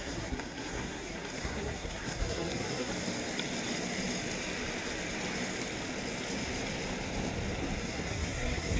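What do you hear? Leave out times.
Inline skate wheels rolling over asphalt, a steady rolling noise with wind buffeting the microphone and a few light clicks.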